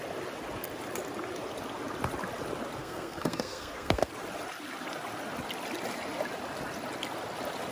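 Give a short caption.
Fast mountain stream rushing and gurgling close at hand, with a few sharp knocks.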